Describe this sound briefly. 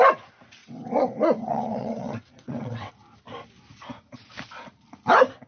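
Small dog barking in short, sharp, excited yaps at animals it cannot reach behind an enclosure fence.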